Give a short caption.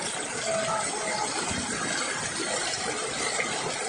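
Shallow rocky river running over stones, a steady rush of water.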